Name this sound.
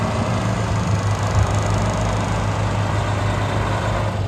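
truck engine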